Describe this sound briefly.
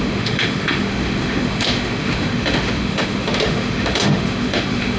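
Close-up eating sounds.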